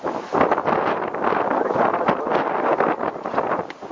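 Wind buffeting a microphone on an open boat at sea: a continuous rough rush with irregular gusty bursts, and one sharp click about two and a half seconds in.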